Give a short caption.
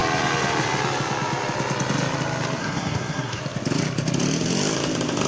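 Small two-stroke-type engine of a paramotor running in flight, its pitch wavering up and down as it passes and the throttle changes.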